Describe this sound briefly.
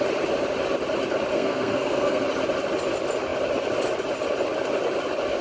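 1966 Lincoln Idealarc 250 welder energised and idling with no arc: a steady mains hum from its transformer with the rush of its cooling fan.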